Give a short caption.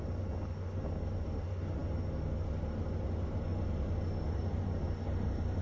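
Ship's engine running with a steady low rumble.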